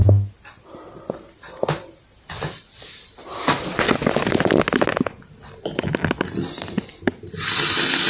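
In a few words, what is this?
faucet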